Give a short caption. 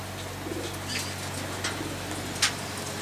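Racing pigeons cooing over a steady low hum, with scattered sharp clicks.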